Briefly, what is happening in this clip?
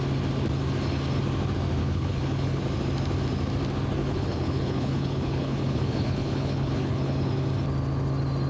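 Helicopter's engine and rotor running steadily, heard from on board: a constant low drone with a faint high whine above it.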